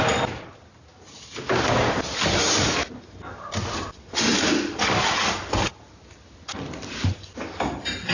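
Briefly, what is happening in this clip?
Kitchen handling sounds in short separate bursts: the fridge being opened and groceries knocked and set down with thunks on a stone counter board.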